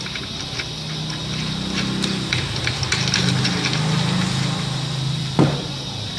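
Light clicks and taps of wooden arm pieces and their bolted joints being handled, then one sharp knock about five and a half seconds in. Under it a low hum swells through the middle and fades.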